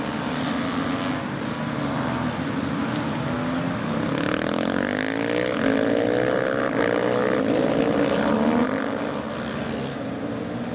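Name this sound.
motorcycle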